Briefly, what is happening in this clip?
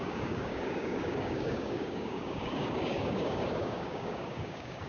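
Small sea waves washing up over a sandy shore, the wash swelling and easing several times.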